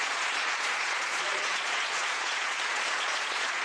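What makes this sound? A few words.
audience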